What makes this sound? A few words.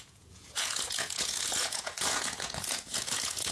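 booster pack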